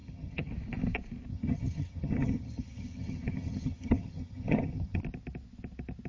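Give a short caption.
Gorse and scrub scraping and rustling against a body-worn camera as someone pushes through dense brush, in irregular short swishes over a heavy low rumble of handling noise.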